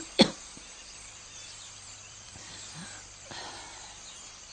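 A person coughing twice in quick succession, short and sharp, just after the start. After that only a quiet room hum remains, with a faint soft breath about three and a half seconds in.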